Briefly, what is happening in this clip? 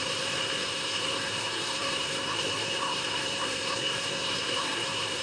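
Pressure washer running steadily with no change in pitch or level.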